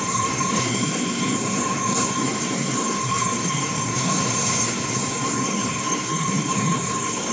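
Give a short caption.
Automatic tunnel car wash machinery running: a steady rush of spraying water and spinning cloth brushes, with a thin steady whine and a few short knocks.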